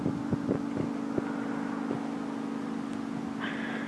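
A steady, faint machine hum holding a few level tones, with several light taps in the first second and a half as a thrown ball bounces on concrete.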